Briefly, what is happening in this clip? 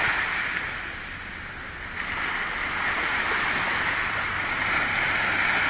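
Small waves washing up a sandy beach.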